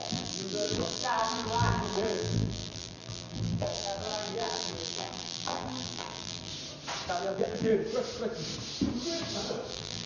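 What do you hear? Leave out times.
A long-handled drywall finishing tool rubbing and scraping across drywall in quick repeated strokes, a continuous gritty hiss as joint compound is worked over the board.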